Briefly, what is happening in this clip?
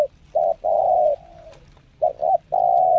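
Spotted dove cooing: short coos in groups of two or three.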